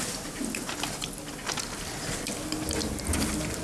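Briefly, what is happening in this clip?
Eating by hand: scattered soft clicks and mouth sounds of a person chewing and tearing luchis.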